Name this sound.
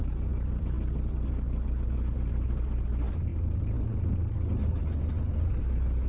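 boat engine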